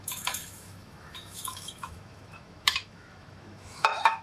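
Whole spices sliding off a plate and dropping into a stainless-steel mixer-grinder jar, rattling and clinking against the metal in several short bursts, the longest near the end.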